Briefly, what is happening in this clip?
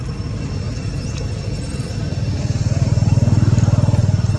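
Engine of a passing motor vehicle.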